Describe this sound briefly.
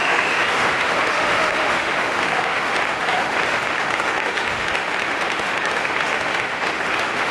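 A large audience applauding: many hands clapping in a dense, steady stream.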